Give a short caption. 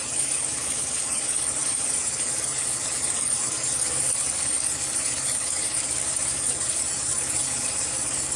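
Industrial programmable pattern sewing machine running steadily as it stitches thick polyester lifting-sling webbing: an even mechanical hum with a steady high hiss.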